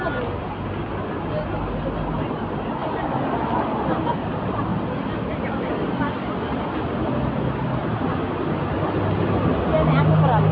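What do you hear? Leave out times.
Busy city street.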